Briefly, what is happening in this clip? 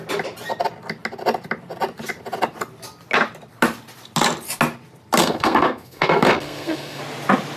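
Irregular knocks and clicks of wood and hand tools being handled in a workshop.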